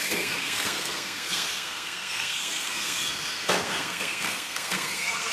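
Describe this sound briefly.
Electric 4x4 short course RC trucks racing: their motors whine in rising sweeps again and again as they accelerate, with a few sharp knocks.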